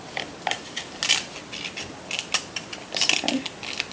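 A sheet of paper being folded and creased by hand into an origami cup: quiet, irregular crackles and rustles as the flaps are pressed down.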